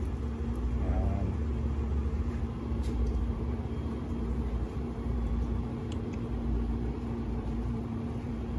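Steady low rumble with a constant hum from running kitchen machinery, and a few faint ticks, while a pan of bopis steams on the stove.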